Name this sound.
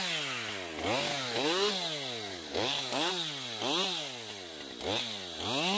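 chainsaw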